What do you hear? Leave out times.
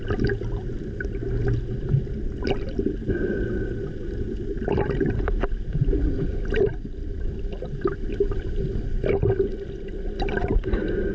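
Water heard underwater, through a snorkeler's camera: gurgling and sloshing with scattered sharp clicks over a steady low hum.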